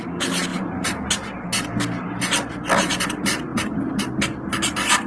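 Sharpie felt-tip marker writing on paper: a quick run of short strokes, about three a second, as a word is written letter by letter.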